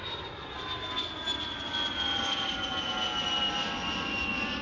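Jet airliner flying past: a steady rushing engine noise with a high whine that slowly falls in pitch.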